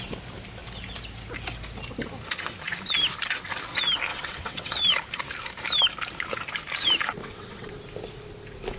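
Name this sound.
chicken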